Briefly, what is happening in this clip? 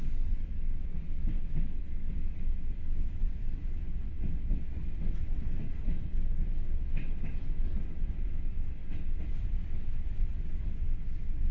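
ER2 electric multiple unit running: a steady low rumble, with a few faint clicks.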